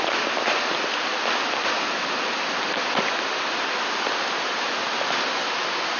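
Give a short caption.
Heavy rain pouring down steadily, heard through an open screened window: a dense even hiss with sharper drips and splats breaking through at irregular moments.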